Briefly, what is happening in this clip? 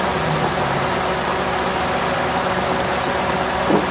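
Car engine idling steadily under the open hood.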